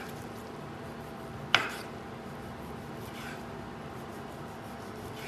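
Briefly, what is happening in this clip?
Kitchen knife slicing raw beef fillet thin on a cutting board.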